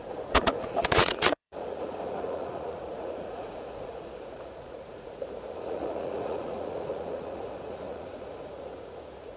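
Sea waves washing and breaking over shoreline rocks, a steady rushing hiss. A few sharp knocks come about half a second in.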